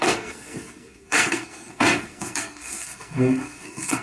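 Sealed cardboard shipping box being cut and pulled open: a handful of sharp rips and scrapes of packing tape and cardboard flaps about a second apart, the loudest a little over one and a half seconds in.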